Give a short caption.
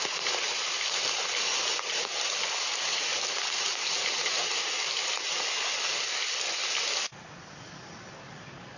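Steady crackling hiss with many scattered sharp ticks, like rain pattering.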